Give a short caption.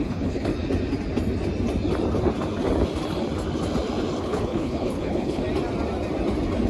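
Kalka–Shimla narrow-gauge toy train coaches rolling along the track, heard from an open window: a steady rumble with the rapid clicking and clacking of the wheels over the rails.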